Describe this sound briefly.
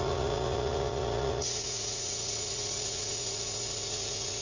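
Sandblasting cabinet derusting a steel wrench.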